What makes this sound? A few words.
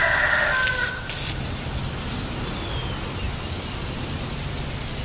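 rooster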